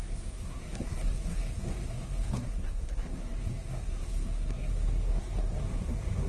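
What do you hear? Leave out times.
Car driving on a gravel road, heard from inside the cabin: a steady low rumble of engine and tyres, with occasional sharp clicks of loose stones under the wheels.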